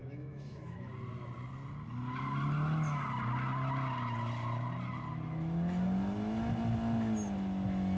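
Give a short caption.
Drift cars' engines revving hard while the rear tyres squeal and slide.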